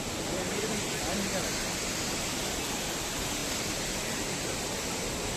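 Steady rush of a nearby mountain stream or waterfall, an even roar, with faint voices underneath; it breaks off abruptly near the end.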